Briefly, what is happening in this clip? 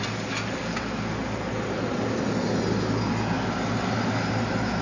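Diesel engines of asphalt-paving machinery, a paver and a steel-drum roller, running steadily with a constant low hum.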